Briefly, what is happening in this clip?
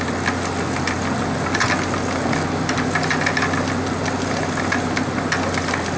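Wooden spinning wheel running while yarn is spun: faint, irregular ticks and clicks from the wheel's moving parts over a low steady hum.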